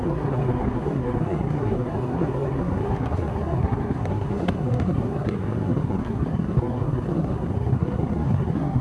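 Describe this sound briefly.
Car engine and tyre noise heard from inside the cabin while driving at steady road speed.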